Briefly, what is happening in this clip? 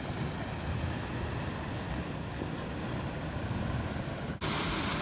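Steady rushing noise of a flash flood's mudflow pouring across the valley floor.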